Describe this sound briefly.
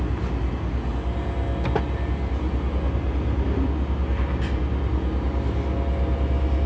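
Steady low machine hum and rumble of a dust-extraction vacuum running beside the fossil slab, with a couple of faint ticks.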